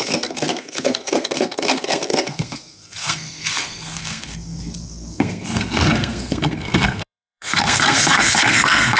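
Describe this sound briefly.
Hand gouge and hook knife carving olive wood: a rapid series of short scraping, tearing cuts as chips shave off.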